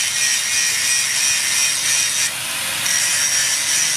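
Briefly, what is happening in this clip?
Angle grinder with a sanding disc grinding the steel head of a hammer made from rebar: a steady abrasive rasp over the grinder motor's hum. The rasp eases briefly a few times as the disc lifts off the metal.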